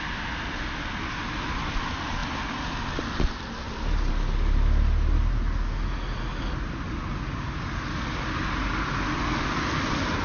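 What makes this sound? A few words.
traffic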